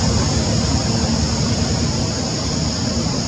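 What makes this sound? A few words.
vehicle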